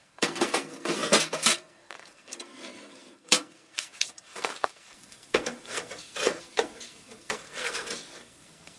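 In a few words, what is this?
camping gear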